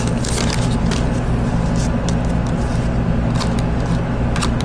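Hockey cards being flipped and slid against each other, making a scatter of faint clicks and light rustles over a steady low hum.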